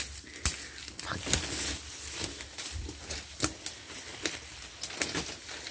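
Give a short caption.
Dry leaves and twigs rustling and snapping underfoot and against the body while walking through brush.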